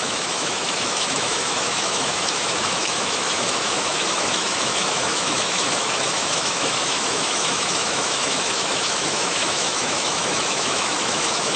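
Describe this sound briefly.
Steady rain with a fine patter of drops.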